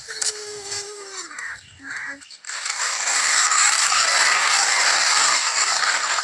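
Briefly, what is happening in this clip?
Plastic toy tractors pushed by hand over gritty, sandy concrete: a loud, rough rolling and scraping of the wheels, in long stretches with short pauses.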